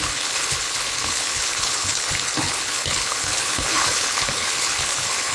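Grated garlic and frozen chopped coriander sizzling in olive oil in a non-stick pan as a plastic spoon stirs them. A steady frying hiss runs throughout, with a few faint ticks from the spoon against the pan.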